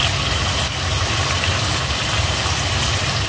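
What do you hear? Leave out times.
A steady low hum with an even hiss above it, unbroken and with no single sound standing out.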